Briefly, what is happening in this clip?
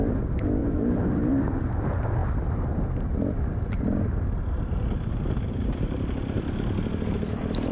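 Dirt bike engine revving hard and easing off repeatedly.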